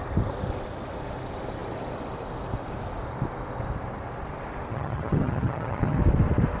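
Steady outdoor background noise with a low rumble, and a few short low thumps about five and a half to six and a half seconds in.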